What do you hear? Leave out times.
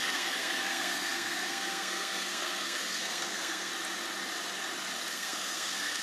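iRobot Roomba robot vacuum running, a steady hum of its motors and brushes.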